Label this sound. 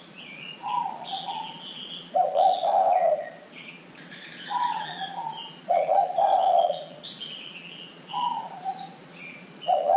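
dove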